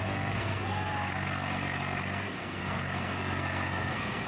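Swaraj 735 XT tractor's three-cylinder diesel engine running steadily under heavy load as it hauls a full trolley of soil uphill with its front wheels lifted off the ground. The engine note changes about four seconds in.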